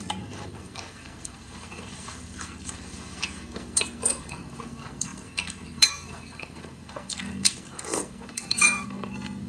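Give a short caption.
Metal fork and spoon clinking and scraping against ceramic bowls of meatball soup, in sharp irregular clicks, over close-miked chewing of a mouthful of meatballs and noodles.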